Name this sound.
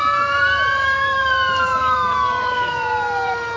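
siren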